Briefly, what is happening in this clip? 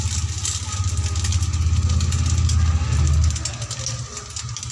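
Egg-coated potato-chicken kababs sizzling faintly in ghee on a flat iron tawa over a low flame.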